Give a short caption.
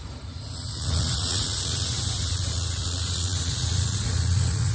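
Vintage 4-4-0 steam locomotive, Virginia & Truckee No. 22 "Inyo", hissing steam in repeated bursts over a low rumble beside its wooden coach.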